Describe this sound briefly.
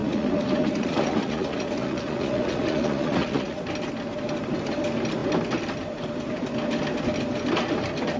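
Train running along the track, heard from inside the leading vehicle.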